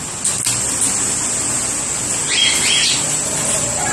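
A sharp knock, then a few faint high clicks, and a pair of short high chirps about two and a half seconds in, over a faint steady hiss.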